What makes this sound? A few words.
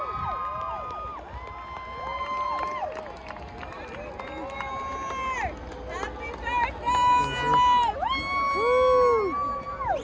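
fireworks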